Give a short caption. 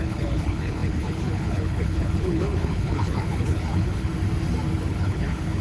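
Cabin noise of a Boeing 787-8 taxiing after landing: the steady low rumble of its GEnx-1B engines at idle with a steady hum, and passengers talking in the background.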